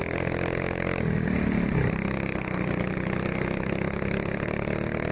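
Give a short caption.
Racing kart engine heard onboard at racing speed, revving up in long rising sweeps and dropping back several times as the kart laps. A few short knocks sound over the engine.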